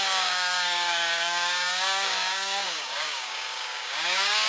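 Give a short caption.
Two-stroke chainsaw running at high speed.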